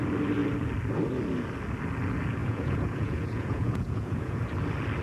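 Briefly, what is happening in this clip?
Mud-bog buggy's engine running hard and revving as the buggy churns slowly through deep mud.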